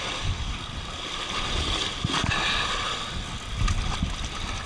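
Small waves sloshing against granite jetty rocks, with a steady low rumble and a few dull knocks, two a little after two seconds in and one near four seconds.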